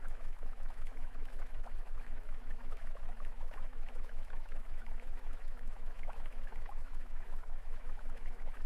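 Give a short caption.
Steady rush of running water, like a stream, over a constant low hum, with a fast, even pulsing in loudness.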